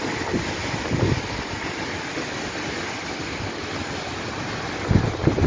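Strong storm wind blowing through hedges and trees as a steady rushing hiss, with gusts buffeting the microphone in low rumbles about a second in and again near the end.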